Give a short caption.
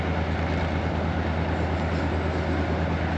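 Diesel engine of a GMU-15 diesel-electric locomotive running under load as it climbs a grade, heard from inside the cab as a steady low drone over an even hiss of running noise.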